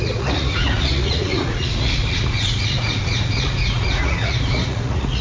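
A flock of green parrots calling faintly, a steady stream of short, high, falling chirps several times a second.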